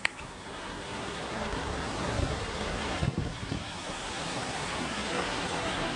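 Steady rushing noise of wind on the microphone and flowing river water, with a sharp click right at the start and a few dull knocks about two and a half to three and a half seconds in.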